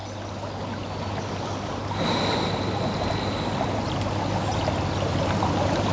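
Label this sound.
stream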